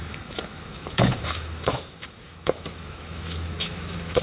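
An underinflated basketball bouncing on pavement: four dull thuds, the loudest about a second in, another soon after and two fainter ones later. The ball is soft and gives a poor, dead bounce.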